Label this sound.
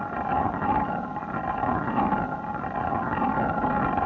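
hand mill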